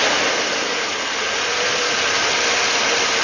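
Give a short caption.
Mercedes-Benz straight-six petrol engine idling steadily.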